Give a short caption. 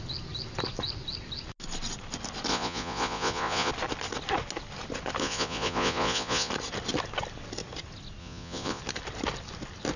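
A knife slitting open a plucked poultry carcass and hands pulling it apart in a plastic basin.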